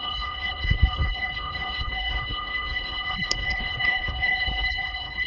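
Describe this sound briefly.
Railway level crossing warning bell ringing steadily, with a faint low rumble underneath.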